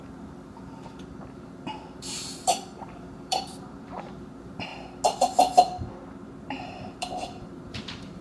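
A person gulping down juice from a glass in a series of separate swallows, most tightly bunched about five to six seconds in.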